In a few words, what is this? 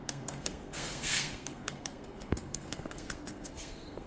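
dog claws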